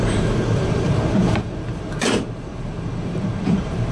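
Handling noises at a workbench: a few small clicks and one louder knock about two seconds in, over a low rumble that drops away about one and a half seconds in.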